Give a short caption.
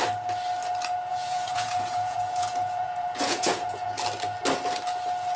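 Thin clear plastic bag crinkling and crackling in irregular bursts as baked buns are packed into it by hand. A steady high-pitched hum runs underneath.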